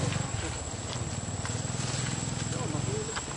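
Leaves and stems rustling and crackling in a few sharp clicks as a baby macaque pulls at ground plants. A few faint short squeaks come near the end, over a steady low hum that fades out about two and a half seconds in.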